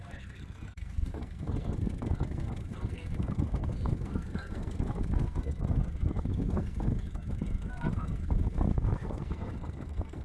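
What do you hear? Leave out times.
Indistinct voices of people over a loud, rumbling noise that goes on throughout.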